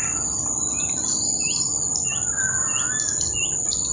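Steady high-pitched drone of insects, with short chirps repeating about three times a second through the second half.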